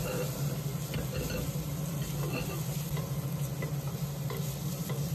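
Chopped onion and ginger sizzling in hot ghee in a pressure cooker, stirred so that the spoon scrapes and clicks against the metal every second or so, over a steady low hum.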